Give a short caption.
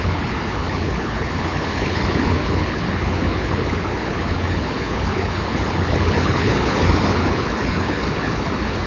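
Small sea waves breaking and washing up a sandy shore.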